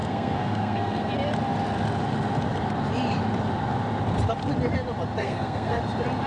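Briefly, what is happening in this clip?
Steady road and engine noise heard from inside a moving car, with faint voices now and then.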